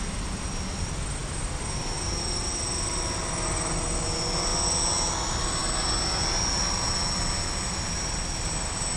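Small FPV quadcopter's electric motors and propellers whirring over a steady rushing hiss, with two thin high steady whines. Through the middle a fainter whine wavers up and down in pitch as the throttle changes during slow, low flight.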